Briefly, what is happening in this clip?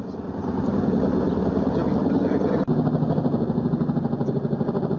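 Apache attack helicopter flying.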